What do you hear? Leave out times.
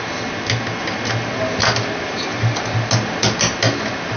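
Lock pick and tension wrench clicking irregularly inside the pin cylinder of a Vachette V136 lock (V5 system, five pins including anti-pick security pins). The clicks are sharp and metallic, sometimes in quick clusters of two or three.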